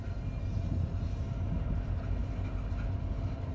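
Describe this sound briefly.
Covered hopper cars of a freight unit train rolling past, with a steady rumble of steel wheels on rail and clickety-clack from the wheel sets.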